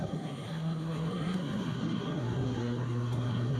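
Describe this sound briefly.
Small quadcopter's electric motors and propellers buzzing, the whine rising and falling in pitch as the throttle changes in flight.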